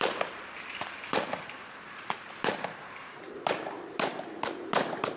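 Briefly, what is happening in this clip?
A training baton, a solid plastic stick, landing short, sharp strikes on a hand-held striking pad: dozens of sharp smacks in quick, uneven succession, the first the loudest.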